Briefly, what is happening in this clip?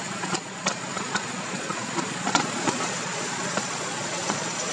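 Steady outdoor background: a low hum with a thin, steady high whine, broken by a few sharp clicks.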